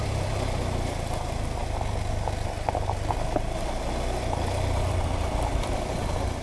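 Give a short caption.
Single-cylinder engine of a KTM 390 Adventure motorcycle running steadily at low road speed, with a constant low rumble, heard from on the bike.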